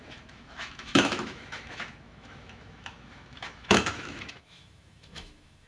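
Light clicking of a dog's claws on a tile floor, with two sharp knocks about three seconds apart.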